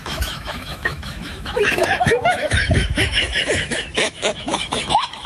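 People laughing and snickering, louder from about one and a half seconds in, over a background of many small clicks and rustling.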